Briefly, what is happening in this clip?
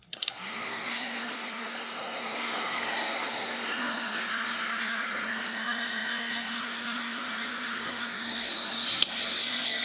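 Hand-held hair dryer drying a corgi's coat.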